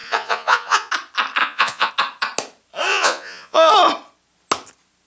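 A man laughing into a microphone: a quick run of short breathy laughs, about five a second, then two louder voiced laughs a second or so later.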